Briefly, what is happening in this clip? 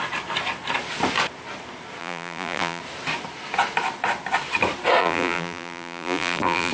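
Irregular sharp clicks and knocks of wooden boards and marking tools (a steel square and a marking gauge) being handled and set down on a workbench, with quieter rubbing and pencil scratching between them.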